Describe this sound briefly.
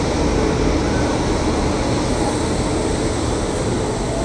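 Steady drone of a standing electric locomotive, its blowers running, with a constant hum tone under it.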